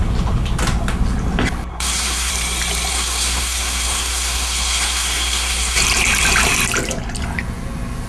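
Bathroom sink tap running: a few light clicks, then water comes on about two seconds in and runs steadily. It is louder for about a second near the end, then stops.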